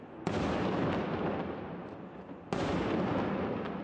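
Two firework shells bursting, one about half a second in and one near three seconds, each a sharp bang followed by a long echo that slowly dies away.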